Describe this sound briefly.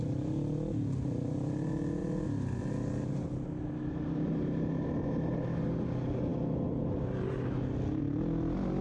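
Quad bike (ATV) engine running as it is ridden, its pitch rising and falling with the throttle, with wind buffeting the microphone.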